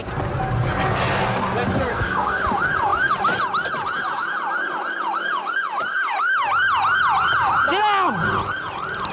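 Police car siren on its fast yelp, a rapid rising-and-falling wail about three times a second, starting about two seconds in. Near the end, a siren's pitch slides sharply down.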